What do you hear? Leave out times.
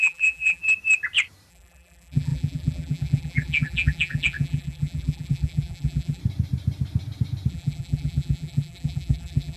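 A bird sings a quick run of about ten high chirps.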